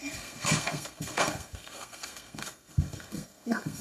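Cardboard toy box being handled and opened: a few sharp knocks and rustles of cardboard and plastic packaging, the two loudest about two-thirds of a second and one and a half seconds in.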